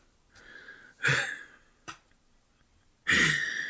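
A person's breath: a short sigh-like exhale about a second in and another near the end, with a faint click between.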